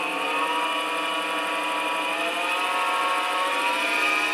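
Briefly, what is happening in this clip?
HiTorque 5100 7x16 mini lathe running with no load. The whine of its motor and drive rises in pitch in several steps as the speed control knob is turned up, holds steady at high speed.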